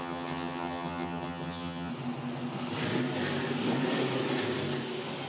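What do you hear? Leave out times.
Crate LS3 V8 in a 1957 Chevrolet 3100 pickup running through its dual exhaust as the truck drives around.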